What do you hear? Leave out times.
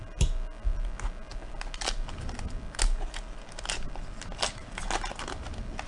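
Hands tearing open and crinkling a plastic trading-card pack wrapper.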